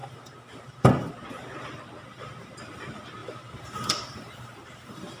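A sharp knock about a second in and a lighter click about three seconds later, over a steady low hum.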